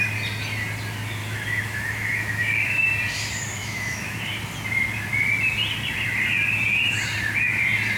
Stadtwald, Essen, Deutschland - essen, amselstrasse, early morning bird scape
Frühmorgens auf einem Balkon. Die Klänge der erwachenden Vögel und im Hintergrund der Klang der naheliegenden Autobahn. Ausschnitt einer längeren Aufnahme freundlicherweise für das Projekt Stadtklang//:: Hörorte zur Verfügung gestellt von Hendrik K.G. Sigl
On a balcony of a private house in the early morning. The sounds oof the awakening birds and the traffic from the nearby highway.
Projekt - Stadtklang//: Hörorte - topographic field recordings and social ambiences
Essen, Germany, 12 July 2013